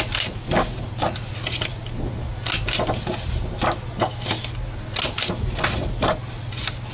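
Hand-held corner rounder punch clipping the corners of a paper sheet: sharp mechanical clicks in quick pairs as the punch snaps shut and springs back, four times about two and a half seconds apart, with lighter paper-handling clicks in between.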